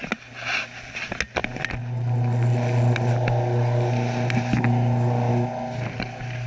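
A machine's steady low hum on one pitch, starting about half a second in, loudest through the middle and easing a little near the end, with several sharp knocks and clicks over it.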